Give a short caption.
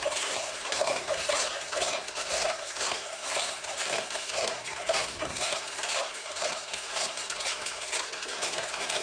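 Old engine-driven rock crusher running and crushing rocks: a fast, steady mechanical knocking.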